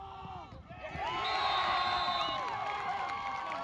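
Football crowd in the stands cheering and whooping for a touchdown catch. It is fairly quiet for the first second, with one nearby voice shouting, then breaks into loud cheering about a second in that holds to the end.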